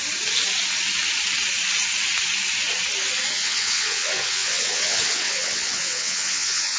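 Chicken breasts sizzling steadily in an oiled grill pan while they are turned over.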